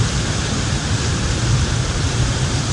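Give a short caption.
Steady rushing of a waterfall pouring into a river, an even noise with a heavy low rumble.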